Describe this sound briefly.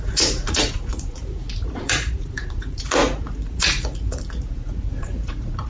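Close-miked eating of fried crab: shells and legs cracked apart by hand and teeth, with wet chewing and biting.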